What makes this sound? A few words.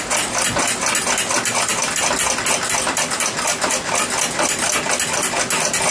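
ticking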